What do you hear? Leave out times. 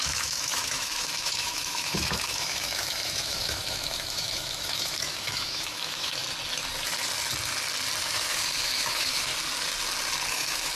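Eggs frying in oil in a nonstick pan, a steady sizzle with scattered sharp taps of a spatula against the pan.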